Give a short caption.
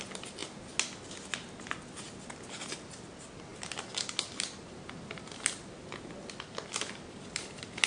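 Origami paper rustling and crinkling as hands fold and shape a partly folded model, in quick, irregular small crackles with a few louder ones.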